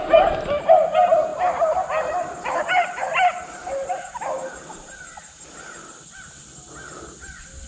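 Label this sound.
dog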